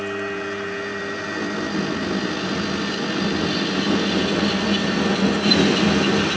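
Metal lathe running, its motor and spindle giving a steady hum, while a turning tool cuts an aluminium bar; the cutting noise grows louder from about one and a half seconds in. The sound starts abruptly just after the beginning.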